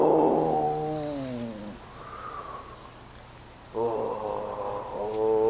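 A person sitting in an ice bath groaning. The first groan is loud and breathy and falls in pitch over about two seconds. After a short pause a second drawn-out moan starts and rises in pitch.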